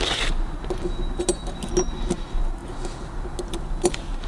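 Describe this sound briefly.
Small steel needle rollers clicking and clinking as they are taken from a plastic bag and set into the slots of a Harley-Davidson WLA star-hub wheel bearing sleeve, to trial-fit oversized rollers.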